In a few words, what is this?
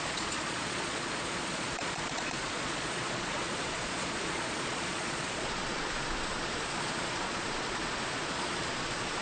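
camp cookware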